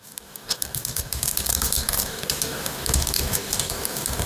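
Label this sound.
computer keyboard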